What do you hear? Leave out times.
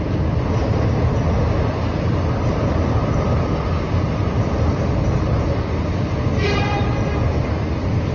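A train running across a railway bridge: a steady rumble of wheels on rails.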